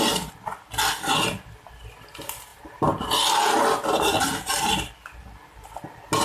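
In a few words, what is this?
ladle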